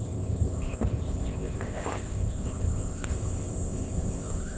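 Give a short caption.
Insects trilling in a steady high-pitched drone at the lakeside.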